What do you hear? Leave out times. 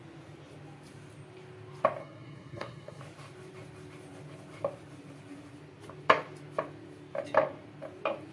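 Hands shaping puri dough balls on a wooden board.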